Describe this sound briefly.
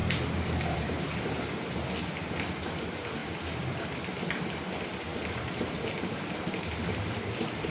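Steady rain falling on the ground and foliage, an even hiss with occasional sharper drop taps.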